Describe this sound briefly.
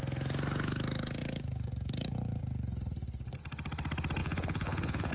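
Royal Enfield Meteor 350's single-cylinder engine running loud through an aftermarket Mini Punjab free-flow silencer.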